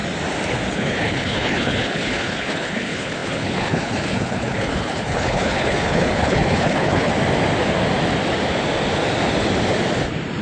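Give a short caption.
Ocean surf breaking on a beach: a steady rushing wash of waves, with wind on the microphone.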